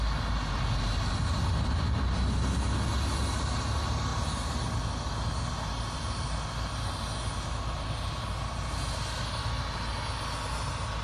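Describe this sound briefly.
Crop-dusting helicopter running on the ground.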